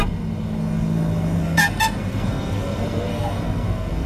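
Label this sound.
sports car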